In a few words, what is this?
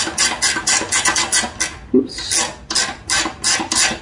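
ratchet wrench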